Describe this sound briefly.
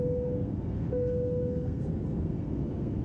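Steady cabin roar inside a Boeing 737 MAX 8 in its climb after takeoff: the rumble of its CFM LEAP-1B engines and airflow, heard from a window seat over the wing.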